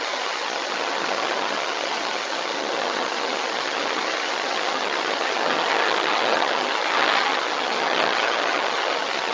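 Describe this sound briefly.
Small ocean waves breaking on a beach.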